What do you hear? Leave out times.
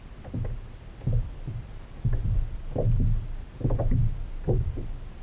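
Kayak on the water.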